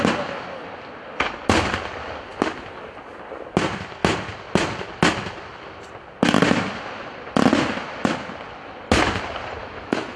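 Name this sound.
fireworks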